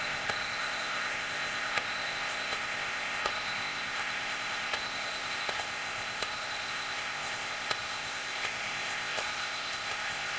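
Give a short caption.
Cessna 182 Skylane's engine and propeller drone during the climb-out.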